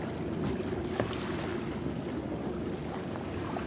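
Wind buffeting the microphone and water splashing along a catamaran's hull, over a steady low hum. A faint knock about a second in.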